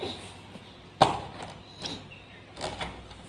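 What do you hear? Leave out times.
A baby handling a plastic toy truck on a floor mat: a handful of scattered knocks and bumps.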